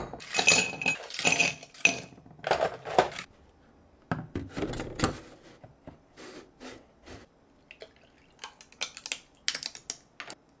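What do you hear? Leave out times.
Glassware and kitchen tableware clinking and knocking as a tall sundae glass is handled and filled with ice. The knocks come in scattered clusters.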